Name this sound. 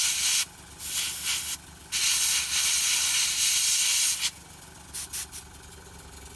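airbrush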